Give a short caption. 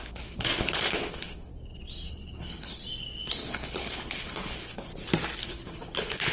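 Foil-lined tea pouch crinkling and rustling in the hands, with a metal spoon digging into the dry loose black tea leaves inside.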